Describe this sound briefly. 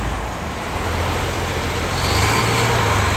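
Diesel city buses in street traffic. Air brakes hiss in short bursts.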